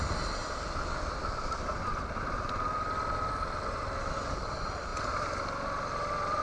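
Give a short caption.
Yamaha Lander 250 single-cylinder motorcycle engine running at cruising speed, heard from a helmet-mounted camera with heavy wind and road noise over it.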